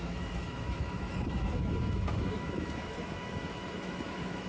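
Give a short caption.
Flatbed tow truck running its winch and hydraulics to pull a wrecked SUV up the tilted bed.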